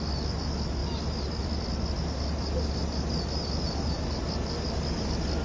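Cicadas singing in a steady, high, slightly pulsing chorus over a low, steady rumble.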